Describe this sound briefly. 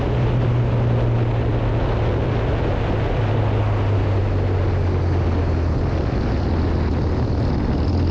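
Honda CB1000R's inline-four engine running steadily under a constant rush of wind and road noise.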